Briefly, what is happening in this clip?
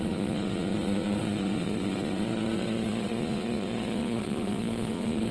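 Dirt-track race car engine heard from inside the cockpit, running hard, its pitch easing off and climbing back again a few times as the car laps the track.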